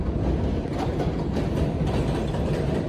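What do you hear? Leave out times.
New York City subway 4 train on the elevated steel structure, growing louder as it approaches and runs past, its wheels clattering over the rail joints.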